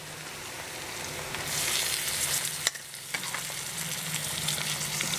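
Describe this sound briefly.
Yogurt-marinated chicken, onions and green chillies sizzling in hot ghee in a kadai while a steel spatula stirs them.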